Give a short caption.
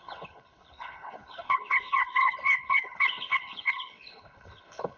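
Black bantam chicken clucking.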